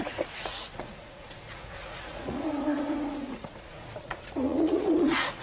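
Kitten growling in long, low, drawn-out calls of about a second each, with two sharp hisses. It is warning off someone who comes near the cigarette it is holding in its mouth.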